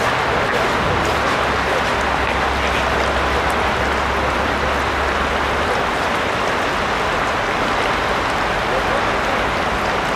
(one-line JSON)
{"title": "ул. Ригачина, Петрозаводск, Респ. Карелия, Россия - On the bridge over the Lososinka river", "date": "2020-02-12 15:36:00", "description": "On the bridge over the Lososinka river, not far from the place where it flows into lake Onega. You can hear the water gurgling, the ice crunching, the ducks quacking, the conversation of men who pass by.", "latitude": "61.79", "longitude": "34.40", "altitude": "23", "timezone": "Europe/Moscow"}